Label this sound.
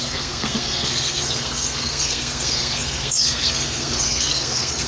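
white-eye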